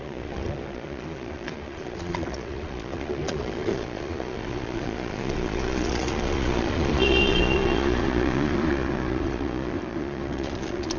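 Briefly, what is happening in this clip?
A passing vehicle.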